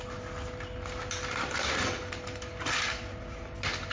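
Handling of a plastic Paw Patrol toy truck and its cardboard box: scattered clicks, taps and rustles, the loudest a little under two seconds in, over a faint steady hum.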